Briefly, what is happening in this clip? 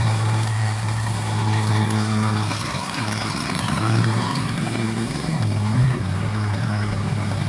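Monster truck engine running loud and steady while the truck rears up on its back wheels.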